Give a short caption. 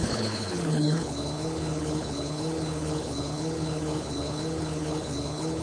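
Bissell upright vacuum cleaner running over a shag rug.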